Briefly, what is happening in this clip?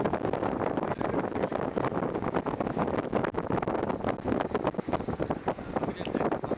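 A jeep driving over a rough dirt track: steady running noise with many quick knocks and rattles from the jolting, and wind buffeting the microphone.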